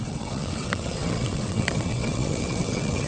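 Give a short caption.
Hand quern of two round millstones turned by a wooden handle, grinding wheat grain into flour.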